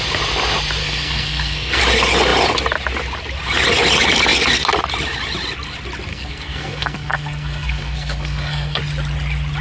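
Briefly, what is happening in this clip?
RC rock crawler running.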